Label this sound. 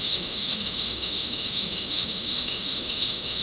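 knife sharpening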